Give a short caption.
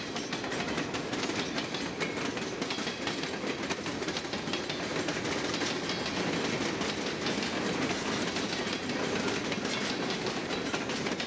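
Empty coal hopper cars of a freight train rolling past at steady speed, their steel wheels clattering steadily on the rails with a continuous run of fine clicks.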